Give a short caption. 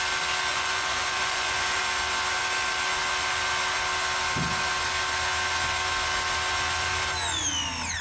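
Pressure washer feeding an undercarriage spray wand, running steadily with water spray hiss.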